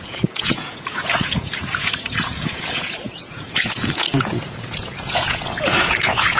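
Irregular splashes and squelches of hands groping in shallow muddy water to catch fish, with splashing as live fish wriggle in a little water in a wicker basket.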